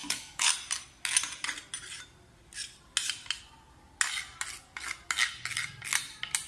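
Metal spoon scraping grated potato off a stainless steel hand grater, a series of short scraping strokes with a couple of brief pauses.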